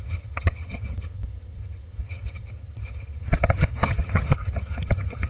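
Cannondale mountain bike rolling over a rough dirt trail, with scattered clicks and knocks at first. From about three seconds in come dense, loud rattling and knocking of tyres over stones, chain and frame, over a low rumble.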